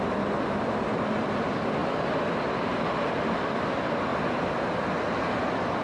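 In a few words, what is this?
monorail train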